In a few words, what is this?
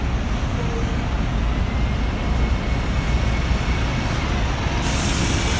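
bus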